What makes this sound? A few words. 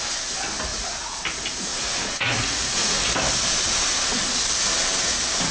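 welder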